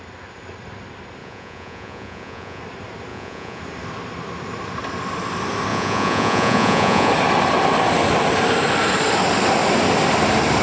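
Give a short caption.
AKN diesel railcar passing close by.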